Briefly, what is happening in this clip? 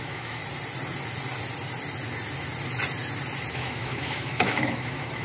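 Gram-flour batter (besan cheela) sizzling steadily in hot desi ghee in a frying pan, with a few light clicks along the way.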